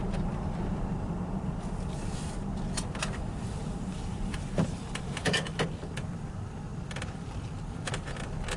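Steady engine and road noise heard from inside a car driving slowly, with a few short clicks and rattles.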